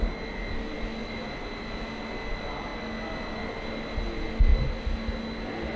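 Steady mechanical hum with a constant high whine over a low drone.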